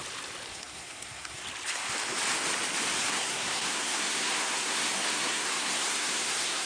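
Small waves breaking and washing up the sand at the water's edge, getting louder about one and a half seconds in and swelling through the middle before easing a little.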